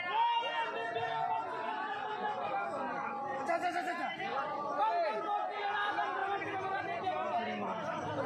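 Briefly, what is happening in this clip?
Several voices overlapping, led by a man's voice through a microphone and loudspeaker.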